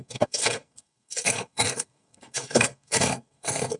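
Clear acrylic makeup brush organizer being handled, its lid and tilting compartment worked and brushes put in, giving a quick run of short scraping rubs of hard plastic, each under half a second, with brief silent gaps between.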